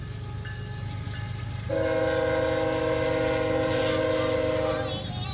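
A freight locomotive's air horn sounds one loud, steady multi-note chord of about three seconds, starting suddenly about one and a half seconds in. It plays over the steady low rumble of the moving train.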